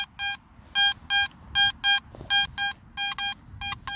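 Garrett AT Max metal detector sounding its target tone: about a dozen short beeps of one steady pitch, mostly in pairs, as the coil is swung back and forth over the spot. The beeps come back the same on every pass, a solid, repeatable signal from a buried metal object.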